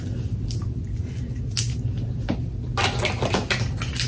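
A hand spray bottle spritzing water and leave-in conditioner onto a wig's hair: a few short hissing sprays, with a quicker run of them about three seconds in.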